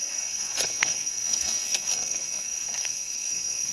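Steady high-pitched insect chorus, with scattered light clicks and rustles of hands and a small blade digging mushrooms out of soil and leaf litter.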